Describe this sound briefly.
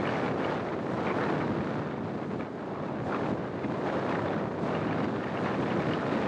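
Wind buffeting the microphone of a camera mounted outside a moving car, mixed with road and traffic noise: a continuous rushing that swells and eases again and again.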